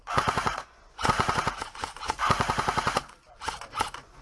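Lancer Tactical M1918 BAR airsoft electric gun firing three short full-auto bursts of rapid, evenly spaced shots, followed by a few scattered shots near the end.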